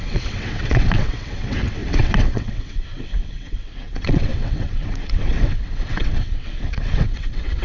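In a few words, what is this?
skiing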